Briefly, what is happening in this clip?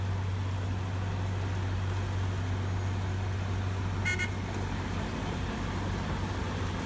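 Asphalt cold milling machine running steadily as it grinds off the old road surface and conveys the millings into a dump truck, with a constant low drone from its diesel engine.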